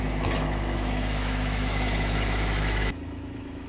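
An engine running steadily at idle, cut off sharply about three seconds in, leaving a quieter low hum.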